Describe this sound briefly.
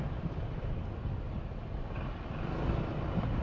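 Wind buffeting the microphone: a loud, gusting low rumble.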